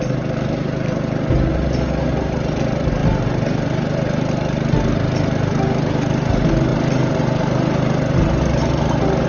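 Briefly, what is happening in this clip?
A walk-behind sickle bar grass mower's 7 hp engine runs steadily while the mower cuts tall grass.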